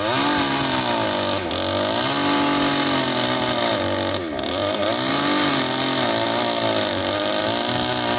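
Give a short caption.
Ogawa 12-inch two-stroke chainsaw idling.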